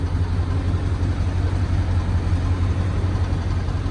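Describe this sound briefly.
1988 GMC Suburban's engine idling steadily.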